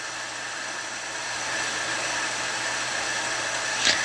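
Steady background hiss with a faint low hum, a little louder after about a second and a half: room tone with no clear source.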